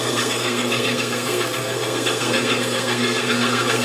Fazenda Sta. Alina, São Sebastião da Grama, SP, BR - small coffee roast
Roasting a coffee in a small roaster in the Laboratory of quality control for coffees beans of Sta. Alina Coffee farm.
São Paulo, Região Sudeste, Brasil, May 1988